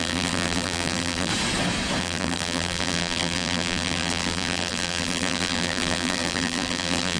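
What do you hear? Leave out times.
Empty coal hopper cars of a CSX freight train rolling past: a steady, loud rumble and rattle of steel wheels on the rails.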